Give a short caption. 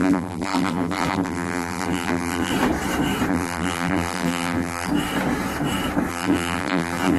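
Epson ET-8550 inkjet printer running a CD print job: a quiet steady whir from its mechanism, with a thin high whine and scattered light clicks.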